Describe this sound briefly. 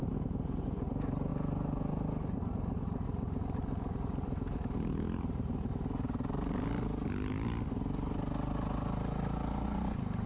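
Dirt bike engine running while riding, its note rising and falling with the throttle.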